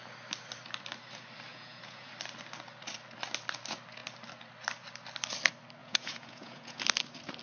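Crinkling of a plastic snack bag: irregular sharp crackles, sparse at first and busier from about two seconds in, as a hand rummages in the bag for the thin fish snack sticks.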